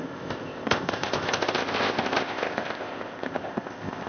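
Fireworks crackling: a dense run of rapid sharp pops starts about a second in and thins out after a couple of seconds, over a steady din of fireworks.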